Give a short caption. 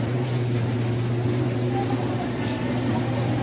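Steady low mechanical hum with a few higher tones above it, over a faint background haze with scattered small clicks.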